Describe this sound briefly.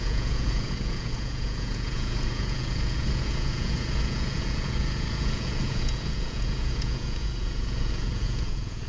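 Honda ATV's single-cylinder engine running as the quad rides along a rough dirt trail, with a heavy low rumble.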